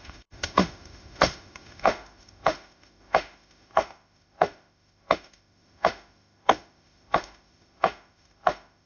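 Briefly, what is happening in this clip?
Machete chopping into a fallen log.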